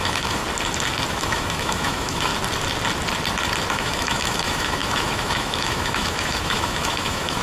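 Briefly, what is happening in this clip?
Continuous underwater crackling and clicking, picked up through a GoPro's waterproof housing resting on a rocky, kelp-covered seabed.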